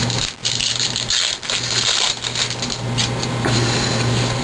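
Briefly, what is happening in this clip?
2010 Topps Update baseball cards being flipped and sorted by hand.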